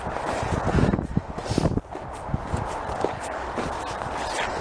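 Footsteps crunching through snow in an irregular walking rhythm, over a steady low rumble.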